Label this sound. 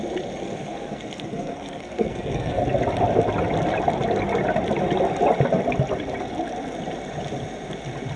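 scuba bubbles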